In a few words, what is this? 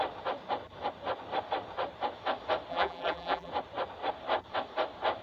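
steam locomotive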